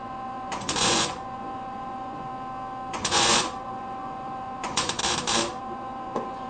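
MIG welder laying three short stitch welds on thin sheet steel, each a burst of arc crackle under a second long, the last broken into several quick tacks. A steady hum runs underneath.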